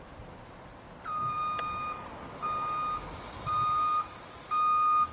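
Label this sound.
backup alarm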